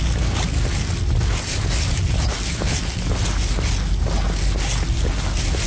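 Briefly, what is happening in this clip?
Footsteps of a person walking a small dog on a concrete sidewalk, over a steady low rumble.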